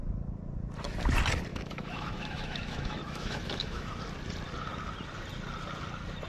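Steady low rumble of wind and water noise around a small fishing boat, with one loud sudden thump about a second in.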